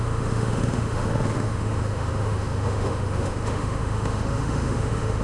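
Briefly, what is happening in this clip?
Motor scooter running under way.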